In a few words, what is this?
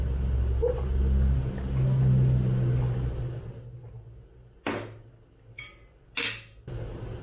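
drinking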